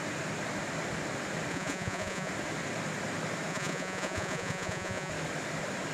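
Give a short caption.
Steady, even background hiss like a fan or air conditioner.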